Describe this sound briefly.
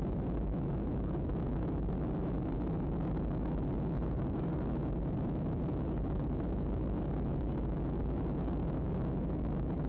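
Cabin noise inside a Boeing 737 in flight: jet engines and rushing air as a loud, unchanging low rumble.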